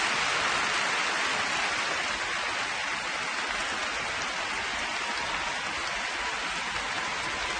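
Arena crowd applauding steadily, a dense even patter of many hands clapping that eases off slightly.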